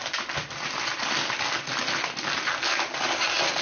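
Metallic foil wrapper of a trading-card starter pack crinkling and crackling as it is pulled open by hand, a dense, irregular run of crackles.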